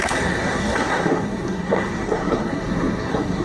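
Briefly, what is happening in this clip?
Steady rush of flowing river water, with a few sharp clicks.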